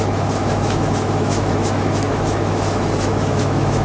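Cotton swab with metal polish rubbed back and forth over a camera lens's metal focusing scale, in soft scratchy strokes about three a second, over a steady low hum.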